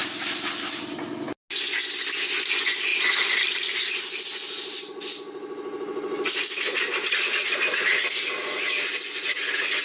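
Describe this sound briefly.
Hand-held high-pressure spray wand blasting a cylinder head.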